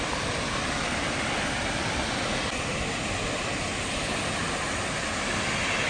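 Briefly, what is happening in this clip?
Steady rushing noise of a waterfall, with a low rumble under it and no distinct events.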